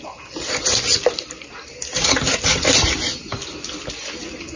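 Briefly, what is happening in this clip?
Boning knife scraping along the bones of a raw whole chicken and slicing through the flesh, with wet tearing of skin and meat.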